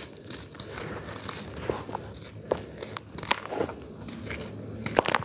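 Hands squeezing and crumbling grainy charcoal lumps in a plastic tub: a steady run of gritty crunching and crackling, dotted with sharp clicks of grit.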